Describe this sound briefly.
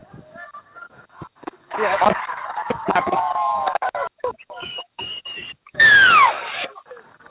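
Rugby league players shouting on the field.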